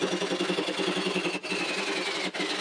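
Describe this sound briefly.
Japanese handsaw cutting through wood, sped up so that the rasping strokes come in a fast, even rhythm.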